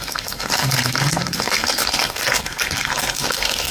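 A metal spoon stirring thick banana bread batter with chopped walnuts in a glass mixing bowl: a run of quick scrapes and clicks against the glass.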